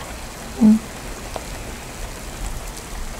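Steady soft rain as a background bed. About half a second in comes one brief, low voiced murmur.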